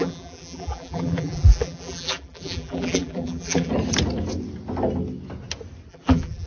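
Bow-mount trolling motor being swung down from its stowed position on the mount by hand: a run of clicks and rattles from the bracket and shaft, with a clunk about one and a half seconds in and a heavier clunk near the end as it drops into place.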